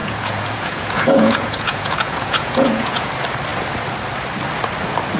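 Greyhound chewing a raw meaty bone with his back teeth: irregular cracks and crunches of teeth on bone, loudest about one and a half seconds in and again about two and a half seconds in.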